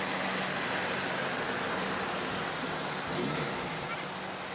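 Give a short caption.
A vintage car driving past, its engine giving a steady hum.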